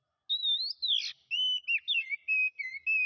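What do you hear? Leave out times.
Oriental magpie-robin singing.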